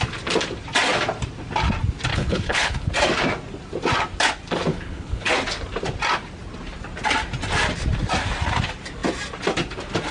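Shovels and hoes chopping and scraping into soil, several people digging by hand at once: irregular sharp strikes, a few a second.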